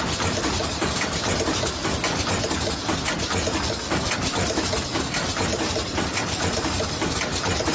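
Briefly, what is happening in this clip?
Wet wipe sachet packing machine running: a continuous mechanical clatter of rapid, closely spaced clicks over a steady machine hum.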